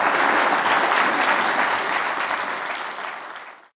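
Audience applauding, a dense patter of many hands clapping that thins out and then cuts off abruptly near the end.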